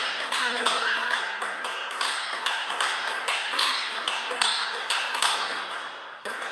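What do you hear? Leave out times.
Table tennis ball being hit back and forth in rallies.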